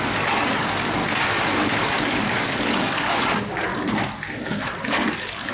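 Green plastic pipe fittings clattering against each other and the stainless steel infeed conveyor of a flow wrapping machine as they are handled, a dense rain-like patter with louder surges about every two seconds, thinning to sparser clicks about halfway through.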